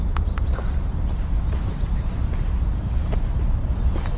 pond walk - Köln, pond walk
evening atmosphere, pond at "stadtwald" park, Cologne, may 29, 2008. - project: "hasenbrot - a private sound diary"